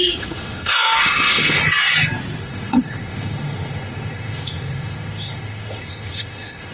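A tyre on a steel wheel being handled on concrete: a few knocks and clanks in the first half, the sharpest a little over two and a half seconds in, then quieter with a few bird chirps over a low steady hum.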